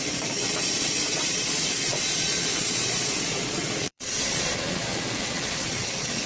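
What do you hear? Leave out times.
Steady mechanical background noise with a hiss, typical of machinery running in a factory workshop.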